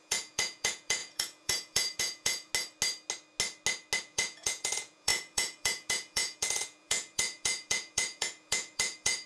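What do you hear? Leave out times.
Hand hammer striking red-hot steel on an anvil to draw out the back of an axe head into a flat-sided taper.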